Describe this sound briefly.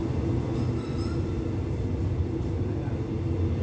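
A passenger train's coaches rolling slowly past the platform: a steady low rumble of wheels on rails.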